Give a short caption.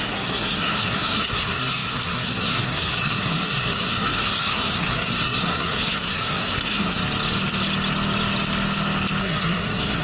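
Polaris RZR side-by-side's engine running under way over gravel.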